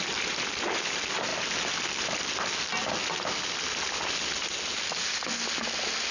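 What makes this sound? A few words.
frying fish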